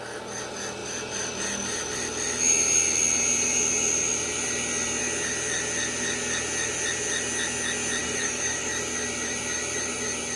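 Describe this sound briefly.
Valve refacing grinder running, its grinding stone cutting the face of an engine exhaust valve.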